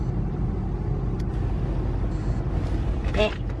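Steady low rumbling buzz inside a car's cabin, a noise the occupants cannot place and suspect is a phone vibrating.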